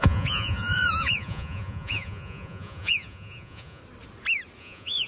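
A sharp knock just after the start, then a run of short, high whistled calls, each one rising and falling, coming at uneven gaps of about a second. They fit the alarm whistles of marmots.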